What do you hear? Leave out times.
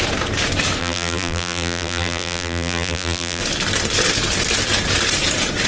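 Plastic bag of large marshmallows crinkling and crackling as it is worked open and emptied into a cooking pot.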